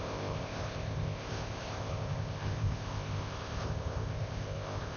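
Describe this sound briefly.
Large indoor fountain with water pouring in a curtain into its basin: a steady rushing of water with a low rumble underneath that swells and eases.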